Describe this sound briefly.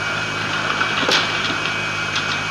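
A twelve-blade multi-rip circular saw machine (Perun MSP-1300 Skat, 22 kW) running steadily.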